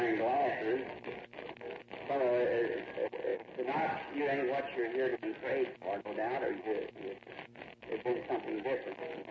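Speech only: a man preaching, on an old sermon recording.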